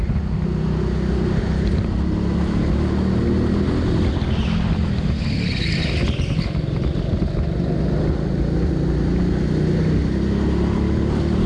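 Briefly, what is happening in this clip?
Go-kart engine running on track, its revs repeatedly climbing and dropping as it accelerates and slows.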